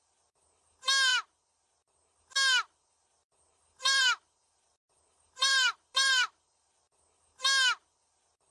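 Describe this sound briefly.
Deer calling.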